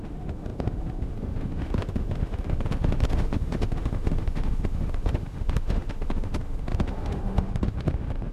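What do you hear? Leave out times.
Inside a Toyota GR Supra (A90) being driven hard: loud wind and road noise over the engine at high revs.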